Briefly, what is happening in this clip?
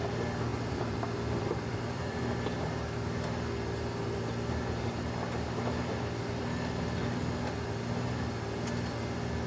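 Kawasaki Mule Pro-FXT side-by-side's three-cylinder gasoline engine running steadily under light load as the vehicle rolls along a dirt trail, heard from inside the cab.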